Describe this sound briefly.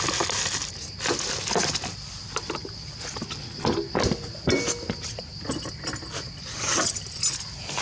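Key working the seat lock of a Honda Dream motorbike, the seat lifting and packets rustling in the under-seat compartment: a run of metallic clicks, clinks and plastic rustles. A steady high whine sits behind them.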